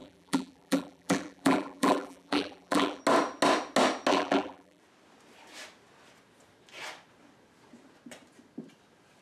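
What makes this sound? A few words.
knocking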